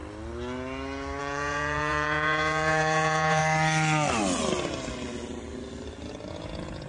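Gas engine of a large RC aerobatic plane (AJ Aircraft Laser Z200, GP76 engine turning a 24x9 propeller) making a low pass. The engine note climbs in pitch and grows louder for about four seconds, then drops sharply in pitch as the plane goes by and fades away.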